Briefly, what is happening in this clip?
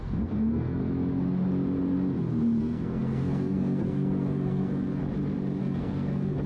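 Sea-Doo jet ski engine running under way over a loud rush of wind on the microphone and water.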